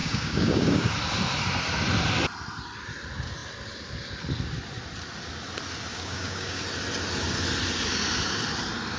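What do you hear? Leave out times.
Tractor-trailer semi trucks going by on wet pavement.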